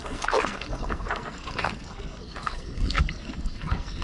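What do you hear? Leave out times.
Kayak paddle strokes splashing in the water.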